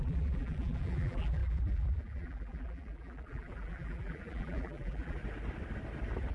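Road and wind noise from a car driving along a highway: a heavy low rumble with hiss. Just under two seconds in it drops abruptly to a quieter, steady hiss.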